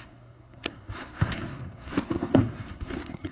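Handling noise of an Air Jordan 1 Low sneaker being turned over in the hands: a string of light knocks and clicks against the table with rustling between them, the loudest knock a little past the middle.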